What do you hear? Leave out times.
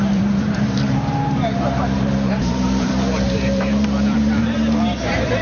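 McLaren P1's twin-turbo V8 running at low revs as the car creeps forward at walking pace, its pitch stepping up and down slightly a few times. Crowd voices chatter over it.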